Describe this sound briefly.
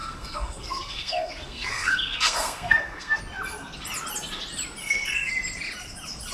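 Tui singing: a varied string of short whistled notes, glides, clicks and harsh notes.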